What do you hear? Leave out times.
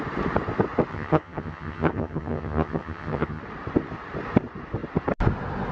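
Wind buffeting the microphone while riding in a moving car, with road noise underneath and many short crackling thumps throughout.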